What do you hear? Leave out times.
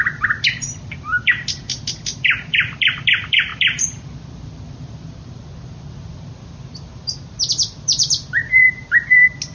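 A songbird singing.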